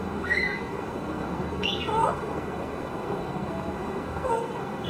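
African grey parrot giving a few short whistles and squeaky calls, one rising whistle and one sweeping up and down, the loudest a sharp high one near the end.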